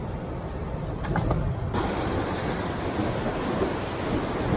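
Wind rumbling on the microphone and sea surf washing against rocks below, a steady noise with a few small clicks about a second in; it turns hissier about two seconds in.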